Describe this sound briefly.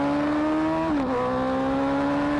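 Suzuki Hayabusa GSX1300R's 1340cc inline-four engine accelerating hard, its pitch climbing steadily.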